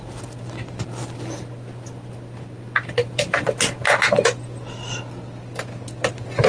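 Scattered light clicks and ticks from hands handling a cat's paw and claws through a nylon mesh restraint bag, bunched into a quick run about two and a half to four seconds in. A brief low voice-like sound comes right at the end.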